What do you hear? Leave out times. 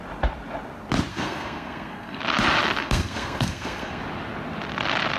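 Aerial fireworks display.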